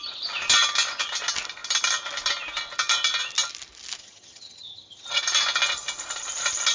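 Small metal chain clinking and rattling in a run of light, irregular clicks as it is unhooked from a model tractor's hitch and dangled by hand.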